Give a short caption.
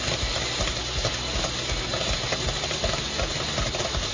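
Commercial popcorn machine running: a steady hiss with many small pops of kernels bursting in the stainless-steel kettle.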